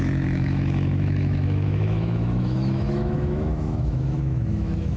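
McLaren sports car's twin-turbo V8 running loud as it drives off, its engine note held steady, then rising in pitch about halfway through before breaking up near the end.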